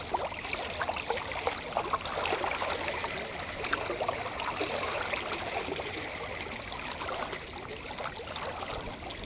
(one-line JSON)
{"title": "Antwerpen, Belgique - Schelde river", "date": "2018-08-04 14:55:00", "description": "Near the Schelde river on the 't Steen pontoon, listening to the water flowing, an helicopter passing and an empty Container ship going to the harbour.", "latitude": "51.22", "longitude": "4.40", "altitude": "2", "timezone": "GMT+1"}